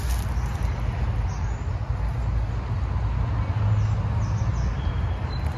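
Outdoor ambience by a lake: a steady low rumble with faint, short bird chirps now and then.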